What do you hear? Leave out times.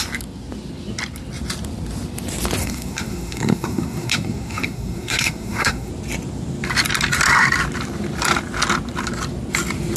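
Handling noise of a plastic Lego truck: scattered clicks and knocks.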